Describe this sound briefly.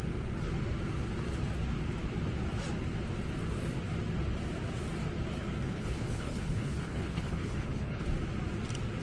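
Steady low rumble of an Embraer regional jet's turbofan engines at idle while taxiing, heard from inside the passenger cabin.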